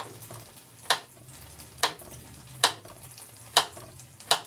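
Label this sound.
kitchen utensil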